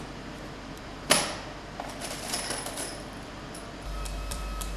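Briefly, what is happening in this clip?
Sharp metallic clinks and taps of hand tools in a workshop.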